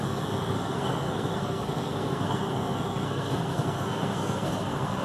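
Steady low hum of distant city traffic, even in level, with no meowing from the kitten.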